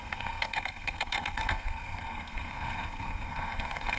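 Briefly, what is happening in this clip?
Mountain bike riding over a dirt track, heard from a helmet camera.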